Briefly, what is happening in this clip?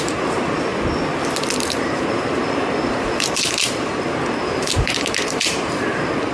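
Pomegranate rind and pith cracking and tearing as hands pull the scored fruit apart into sections: irregular crackles and snaps, some in quick clusters, over a steady background hiss.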